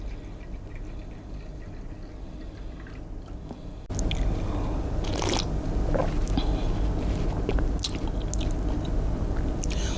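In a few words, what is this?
liquid pouring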